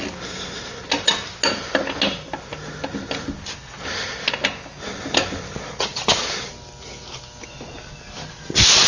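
Socket wrench working the truck's lug nuts: a few sharp metallic clicks and knocks, the loudest cluster about half a second in, then lighter taps as the socket is moved from nut to nut. A brief rough scraping rush near the end.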